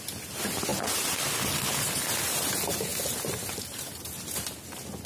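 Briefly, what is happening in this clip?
Footsteps through dry bamboo leaf litter, with bamboo leaves and thin stems rustling and brushing against the body.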